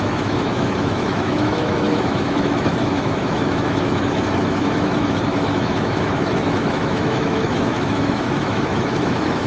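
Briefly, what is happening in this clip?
Diesel engine of a Doosan 340 crawler excavator running steadily under working load, a constant drone with a steady hum.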